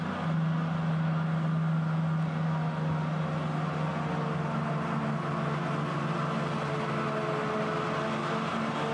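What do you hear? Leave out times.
Claas Jaguar 970 self-propelled forage harvester chopping wheat for silage, with a Fendt tractor pulling the dumper alongside: a steady engine drone with a strong low hum and the rush of the chopper.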